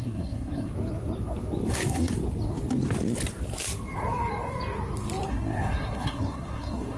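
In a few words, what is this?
ambience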